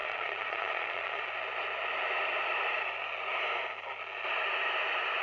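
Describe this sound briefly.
FM receiver hiss from a Yupiteru multi-band scanner tuned to the ISS downlink on 145.800 MHz. No voice is left on the channel, only the receiver's static.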